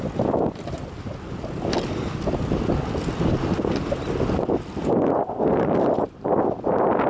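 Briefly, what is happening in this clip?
Wind buffeting the microphone of a camera on a moving bicycle, over the rumble of the tyres on a concrete path.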